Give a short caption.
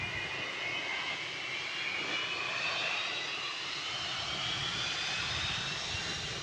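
Twin rear-mounted turbofan engines of a McDonnell Douglas MD-80/90-family airliner spooling up for takeoff.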